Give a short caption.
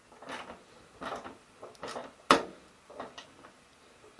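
A 3/8-inch bolt being tightened down through a wooden floor panel into a toothed tee nut, giving rapid clicking and scraping of metal on wood.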